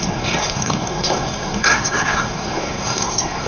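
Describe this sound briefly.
Onion bajji deep-frying in oil in an aluminium kadai: a faint steady sizzle with small crackling pops. A metal skewer turns the fritters and taps the pan.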